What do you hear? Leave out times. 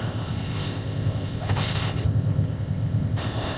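Oxy-fuel cutting torch hissing steadily as it cuts through the sheet-steel edge of a truck bumper, with a few louder surges of hiss.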